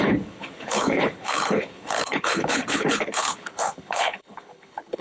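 Fore-end cap of a Beretta A400 xCel semi-automatic shotgun being unscrewed by hand, clicking as it turns: a run of sharp ratcheting clicks, about three a second, that stops about four seconds in.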